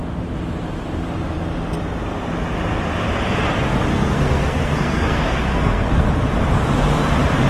Berliner Pl., Bonn, Alemania - Green & Red
Nordrhein-Westfalen, Deutschland